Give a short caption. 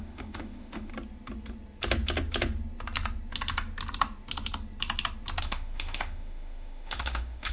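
Typing on an MZ60 60% mechanical keyboard fitted with clicky Kailh Box Jade switches: a fast, dense stream of sharp key clicks.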